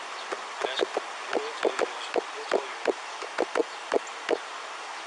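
A quick, uneven run of about fifteen sharp taps or clicks, starting about half a second in and stopping about a second before the end, over a steady background hiss.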